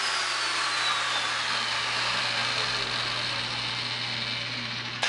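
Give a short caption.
Chicago Electric biscuit joiner running as it cuts a slot in the edge of a cedar board: a steady motor whine that slowly falls in pitch.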